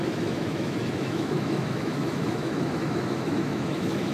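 Steady background machinery noise: an even rumble and hiss with no distinct strokes or knocks.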